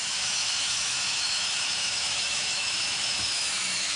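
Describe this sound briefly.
Table saw running and ripping a weathered hardwood fence paling along its length.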